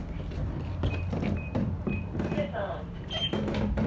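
A person's voice speaking indistinctly, with a few short high-pitched beeps and scattered soft knocks.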